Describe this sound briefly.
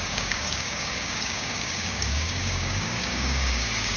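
Heavy rain pouring steadily onto a street and paved patio, splashing on wet ground.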